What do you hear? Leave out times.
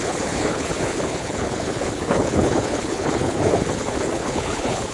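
Ocean surf breaking and washing up a sandy beach, with wind buffeting the microphone; the rush swells and eases as waves come in.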